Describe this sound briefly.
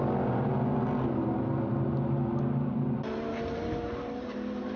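A pack of SUPER GT race cars running one after another, their engines rising in pitch over and over as they accelerate up through the gears, several cars overlapping at once.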